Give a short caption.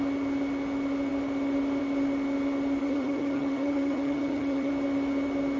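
TIG welding arc on thin stainless steel, burning steadily with an even hiss and a constant hum.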